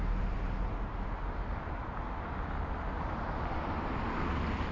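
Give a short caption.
City road traffic: a steady wash of tyre and engine noise, with several cars passing one after another, each swelling and fading as it goes by.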